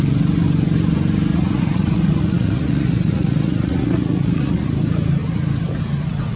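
A low droning hum that slowly fades, under a short high rising chirp repeated about every two-thirds of a second.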